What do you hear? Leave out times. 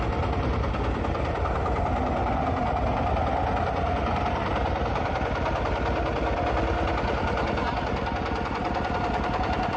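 Kubota RT140 walk-behind tractor's single-cylinder diesel engine running steadily with a knocking chug under load as it pulls a plough through dry soil.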